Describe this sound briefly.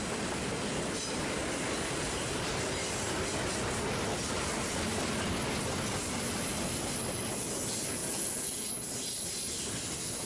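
Double-stack intermodal freight train's well cars rolling past close by: steady, loud noise of steel wheels running on the rails.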